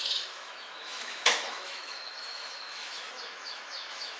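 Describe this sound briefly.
Scattered sharp metallic clinks and one loud knock.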